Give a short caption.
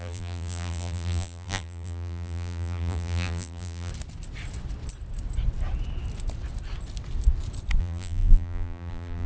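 An adult dog and a puppy play-fighting on grass, with scuffling and short, scattered dog noises.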